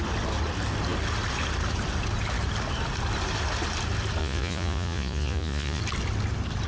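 Steady low rumble of wind buffeting the phone's microphone, with the sea washing against the breakwater rocks beneath it.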